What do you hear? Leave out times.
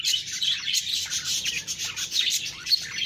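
Budgerigars chirping and warbling in a continuous chatter of quick, high, overlapping calls.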